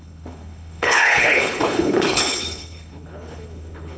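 A karate hand strike breaks a concrete slab laid across two drinking glasses about a second in: a sudden sharp crack and clatter, with a high glass ringing that fades over the next second or so. The slab came down on one glass without breaking it.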